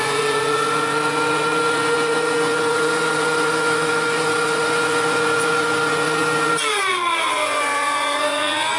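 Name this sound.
thickness planer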